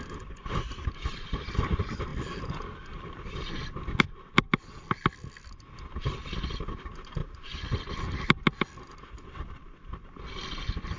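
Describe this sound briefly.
Spinning fishing reel and rod being worked by hand: scraping handling noise with many sharp, irregular clicks over a steady hiss.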